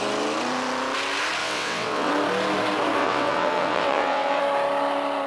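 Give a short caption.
Twin-turbocharged Duramax diesel V8 drag truck at full throttle down the strip.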